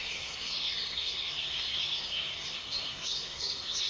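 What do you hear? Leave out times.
Small songbirds singing.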